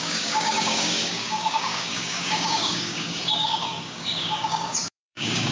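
Forest birds calling: a short pulsed call repeats about once a second, with higher chirps and whistles between. The sound drops out for a moment near the end.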